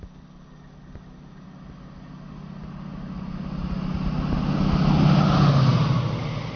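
Chiltern Railways diesel-hauled passenger train approaching and passing at speed. A steady low engine drone and the rush of wheels on rail grow louder to a peak about five and a half seconds in, then ease as the coaches run past.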